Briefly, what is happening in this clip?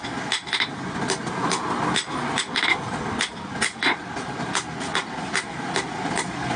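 Two smiths striking a red-hot steel blade, cut from a motorcycle brake rotor, in turn with sledgehammers on a post anvil.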